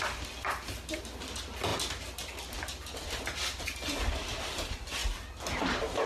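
Light kitchen clatter: a few scattered clicks and knocks of a utensil against cookware, with two louder short sounds near the end.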